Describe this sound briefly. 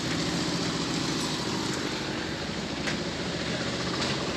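Goods vehicle's engine running with road noise while it is driven, and a few sharp clicks or rattles.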